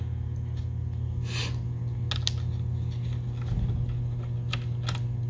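Small screwdriver turning out the tiny screws that hold a laptop touchpad, giving a scattering of light clicks and scrapes over a steady low hum.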